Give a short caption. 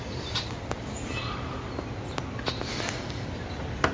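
Small birds chirping and calling in short scattered notes over a steady low background rumble, with a few sharp clicks.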